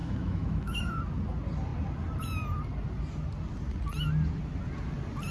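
Newborn kittens mewing: four short, high-pitched mews about a second and a half apart, each bending in pitch, the calls of tiny kittens looking for their mother cat.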